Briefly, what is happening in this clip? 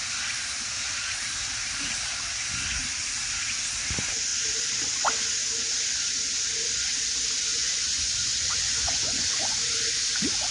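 Pond-side water ambience: a steady high hiss with trickling water and scattered small drips and plops.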